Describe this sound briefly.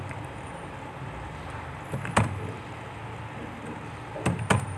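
A handful of separate sharp clicks from computer keyboard keys being pressed as a phone number is entered. They come at uneven intervals.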